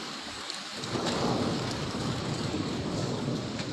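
Rain falling steadily on hail-covered pavement, an even hiss of drops, with a low rumble building about a second in.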